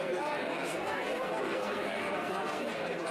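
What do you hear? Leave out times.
Indistinct chatter of many people talking at once.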